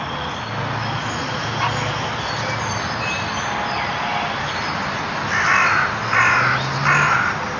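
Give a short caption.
A crow cawing.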